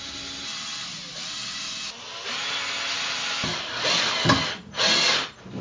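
Cordless drill running in stretches, then in two short, louder bursts near the end as its battery runs flat.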